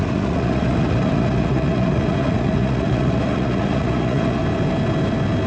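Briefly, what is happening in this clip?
Helicopter engine and rotor running steadily in cruise flight: a constant drone with a steady whine over it.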